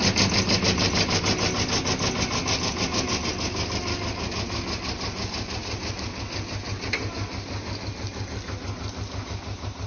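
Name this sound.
tractor engine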